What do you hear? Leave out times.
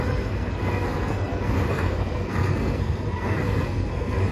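Empty covered hopper cars of a long freight train rolling past close by: a steady loud rumble of steel wheels on the rails, with a repeating clickety-clack as the wheels cross the rail joints.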